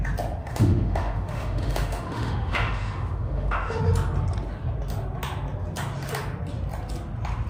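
Young monkeys eating fruit: irregular wet chewing and lip-smacking clicks, with a few short squeaks.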